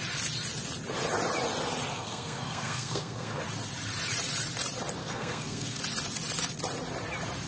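Hands squeezing and crumbling a lump of wet cement-and-sand mush in a tub of water: gritty crackling and hissing, with crumbs and slurry dropping back into the water.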